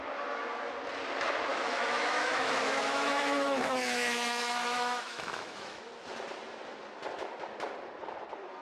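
Open-cockpit sports prototype race car accelerating hard past at full throttle, its engine note rising through the gears. It is loudest about four seconds in as it goes by, the pitch dropping as it passes, then fades up the hill with a few sharp cracks.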